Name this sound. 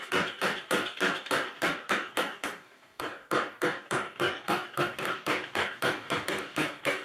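chisel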